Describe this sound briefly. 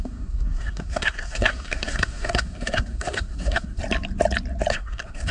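Siberian husky lapping and licking from a small camping cooking pot.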